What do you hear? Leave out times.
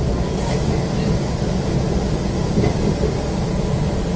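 Izu Kyuko 2100 series electric train heard from inside the car: a steady low rumble of running noise as it rolls slowly into its terminus platform.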